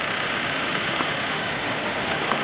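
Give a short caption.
Old Ferguson tractor engines running steadily while pulling ploughs.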